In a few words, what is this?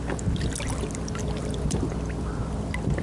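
fishing reel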